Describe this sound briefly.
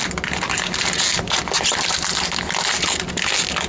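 Plastic packaging crinkling and crackling as it is handled, with many small sharp crackles.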